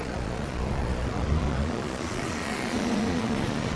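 Steady outdoor street noise: a low rumble of passing traffic with wind on the microphone.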